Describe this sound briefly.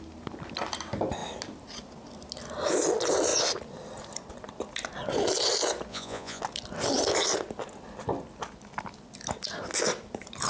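Close-miked eating of spicy beef bone marrow.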